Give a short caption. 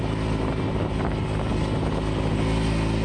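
Kubota utility vehicle's engine running at a steady speed.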